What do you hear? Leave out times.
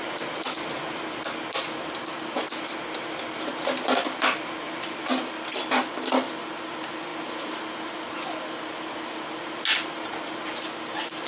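Stainless steel tong parts, pins and washers clicking and clinking against each other as they are handled and fitted together by hand: scattered sharp metallic clicks, irregular and a few at a time, over a faint steady hum.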